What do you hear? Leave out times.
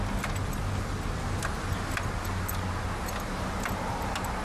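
Jeep Wrangler's engine running steadily, heard from inside the cab, with sharp clicks and rattles now and then.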